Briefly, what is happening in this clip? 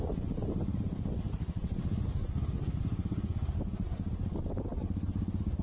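Royal Enfield Bullet's single-cylinder engine running under way.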